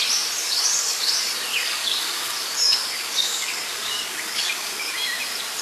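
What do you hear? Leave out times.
Graphite pencil scratching on paper in quick, short strokes that come in bursts, as lashes and shading are hatched in around a drawn eye. Under it runs a steady, high, rapidly pulsing tone.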